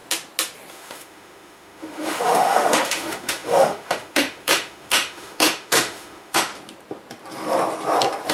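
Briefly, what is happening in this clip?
Plastic front bezel of a Gateway laptop screen being pried off the display lid: a long run of sharp clicks and snaps as its clips let go, with scraping and handling of the plastic in between and short quiet pauses.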